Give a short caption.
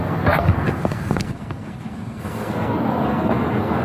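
Steady engine drone of fire engines running at the scene.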